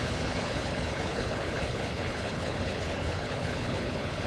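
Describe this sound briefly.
Long freight train rolling past.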